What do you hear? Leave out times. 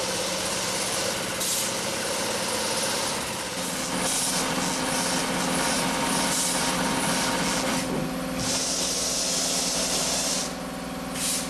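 Robotic tufting machine with a rotating needle running, a steady motor hum under a rapid mechanical rattle.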